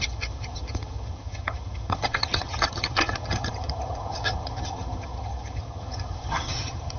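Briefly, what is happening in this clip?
Small plastic clicks and scrapes as the Jeep axle locker's electrical connector and its wire are worked by hand down into the hole in the differential housing.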